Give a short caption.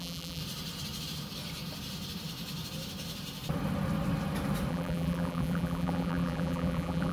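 Beef and seaweed sizzling with a steady hiss as they are stir-fried in a stainless steel pot.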